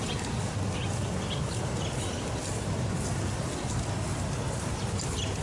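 Open-air ambience: a steady low rumble of wind on the microphone, with scattered short high chirps from birds.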